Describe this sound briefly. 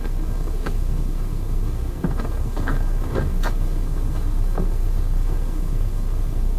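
Steady low rumble of an idling lorry engine heard from inside the cab.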